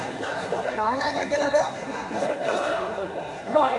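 Several voices talking over one another: a steady crowd chatter of overlapping speech, with no single clear speaker.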